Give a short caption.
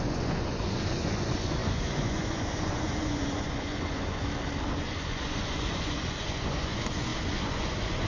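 Wind rushing over the camera microphone and tyre noise from a bicycle coasting fast downhill on asphalt, with a faint hum that wavers slightly in pitch.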